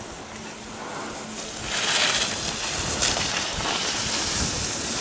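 Wind buffeting the microphone: a rushing noise that gets louder and hissier about two seconds in.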